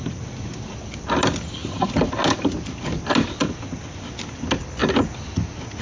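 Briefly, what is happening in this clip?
Steel clamps being handled and fitted onto a glued timber beam: a sliding bar clamp and C-clamps giving irregular sharp metal clicks and knocks, with a short squeak now and then.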